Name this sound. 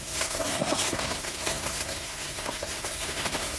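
rustling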